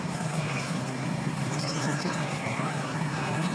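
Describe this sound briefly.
Outdoor nature ambience: a steady hiss with scattered short bird chirps and whistles.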